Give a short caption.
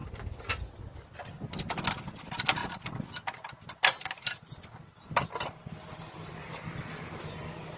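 Scattered metallic clinks, knocks and rattles of hand tools and loose bolts while a ride-on mower's rear end is unbolted.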